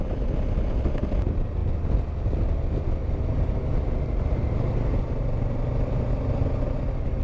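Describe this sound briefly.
Motorcycle riding at steady highway speed from the rider's seat: a constant rush of wind noise on the microphone over the engine's steady hum.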